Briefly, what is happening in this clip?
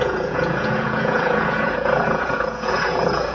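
Helicopter engine and rotor running up for takeoff: a loud, steady drone with a held tone through it.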